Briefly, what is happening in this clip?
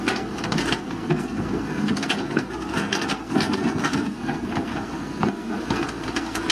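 Caterpillar 312BL excavator's diesel engine running steadily under working load, with frequent sharp cracks and knocks as the machine breaks and shifts brush, soil and rock.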